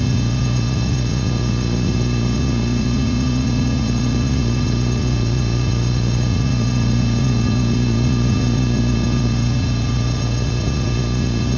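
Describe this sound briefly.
Steady electrical hum with a faint hiss, unchanging throughout, with no other sound.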